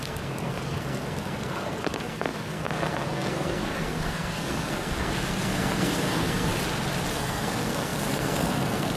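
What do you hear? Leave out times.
Steady rain falling, with scattered sharp drip ticks.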